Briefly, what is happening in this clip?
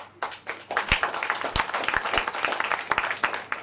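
Audience applauding.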